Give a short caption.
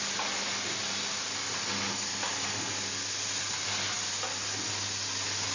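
Automated screw-driving assembly machine running with its vibratory bowl feeder: a steady low hum under a constant hiss, with faint clicks of the mechanism here and there.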